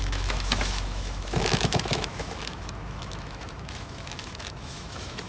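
Rope noose rubbing and creaking as it is gripped and pulled tight: a quiet crackling rustle with a cluster of small clicks between about 1.3 and 2 seconds in.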